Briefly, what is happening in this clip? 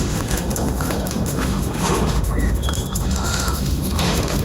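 Pomeranian eating diced boiled egg and carrot from a bowl: faint, irregular chewing and licking, a run of small wet clicks.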